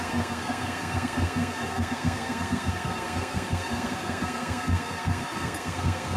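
Oxyhydrogen (Brown's gas) bubbling into a water-filled graduated cylinder during a displacement flow test: an irregular run of low blubs, several a second. Under it runs the steady hum of the HBS10 electrolysis unit.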